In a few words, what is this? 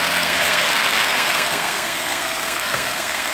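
frying pan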